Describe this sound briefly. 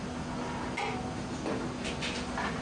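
An electric heat-treating oven being set: a few light clicks from its controls.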